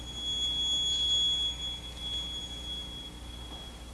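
A violin holding a single very high, thin harmonic note, soft, swelling over the first second and a half and then slowly fading away.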